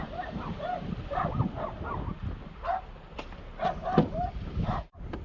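A dog barking repeatedly in short, quick barks, with wind rumbling on the microphone and a few sharp knocks in the second half.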